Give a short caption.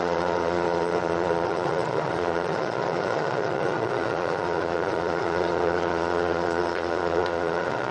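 Interior running noise of a KiHa 85 series diesel railcar at speed: a steady rumble of wheels on rail with the drone of its diesel engines.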